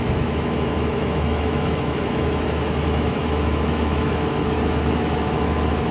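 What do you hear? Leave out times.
Truck-mounted ladder lift's diesel engine and hydraulics running steadily as the ladder boom raises and extends: an even mechanical drone with a low hum.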